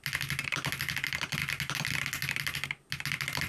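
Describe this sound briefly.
Steady fast typing on a FancyTech Origin 65A mechanical keyboard with Krytox-lubed Geon Black switches, a gasket-mounted POM plate, foam dampening and ABS keycaps.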